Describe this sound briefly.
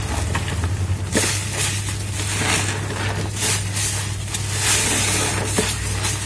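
Soap-loaded foam sponges, cut from mattress foam, squeezed over and over by gloved hands: wet squelching with the hiss and fizz of thick suds in repeated surges.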